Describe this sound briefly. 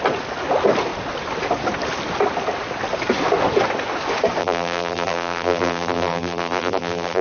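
Water slapping and splashing irregularly against a small boat's hull in choppy water, over a steady rush of wind on the microphone.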